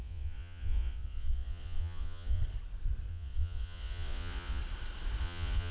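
Wind blowing on the microphone in uneven gusts over the wash of small waves lapping onto a sandy shore. The hiss of the wash swells about four seconds in.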